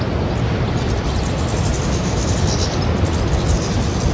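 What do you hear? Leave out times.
Steady wind rumble on the microphone.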